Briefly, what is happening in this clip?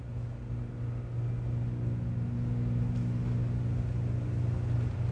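A steady low hum with a few held tones above it, slowly growing louder.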